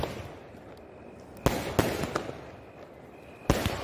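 Multi-shot aerial fireworks cake (a 30-shot sky-shot cake) firing: a sharp bang at the start, another about a second and a half later and a third near the end, each followed by a few quick cracks and a fading hiss.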